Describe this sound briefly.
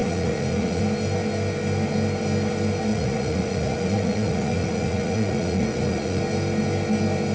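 A steady mechanical hum that keeps an even level, made of several held tones over a fast low throb, like a motor running.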